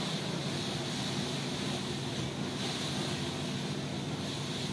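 A boat's engine runs steadily, with water rushing past the hull and wind on the microphone.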